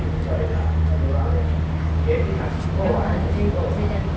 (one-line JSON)
{"title": "靈霄寶殿, Hsiao Liouciou Island - In the temple", "date": "2014-11-01 10:24:00", "description": "In the temple, Vessels siren in the distance\nZoom H2n MS +XY", "latitude": "22.35", "longitude": "120.38", "altitude": "13", "timezone": "Asia/Taipei"}